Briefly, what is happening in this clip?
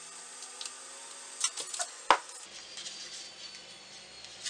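Kraft paper crinkling and rustling in repeated bursts as it is folded over the mouths of glass jars and tied down with twine.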